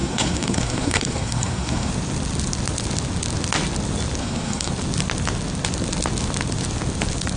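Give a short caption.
Wood fire crackling in a fireplace.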